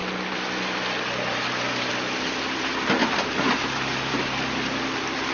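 Motorboat engine running steadily under way, with the rush of water and wind over it. A few short clicks about three seconds in.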